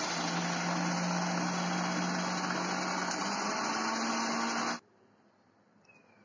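Electric mixer grinder (mixie) running for about five seconds, blending a thick batter of ghee, milk, maida and gram flour, then switched off abruptly. Its motor hum steps up in pitch about three and a half seconds in.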